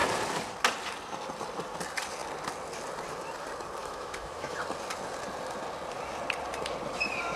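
Skateboard trick: two sharp clacks of the board's pop and landing about half a second in, then the skateboard's wheels rolling steadily over concrete pavement, with small clicks as they cross seams and cracks.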